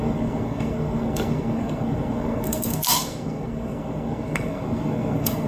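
Crab leg shell cracking once, sharp and loud, about two and a half seconds in, with a few faint clicks of shell being handled and picked at around it.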